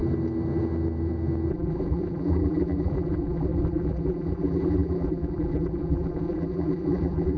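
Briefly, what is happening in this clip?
Jet airliner cabin noise in flight: the engines and rushing air make a steady loud drone with a constant hum and a faint high whine over a low rumble.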